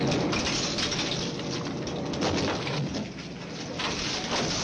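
Underground mine work noise: loose shale and rock clattering and crashing in a dense crackling din, starting abruptly and easing briefly midway before swelling again.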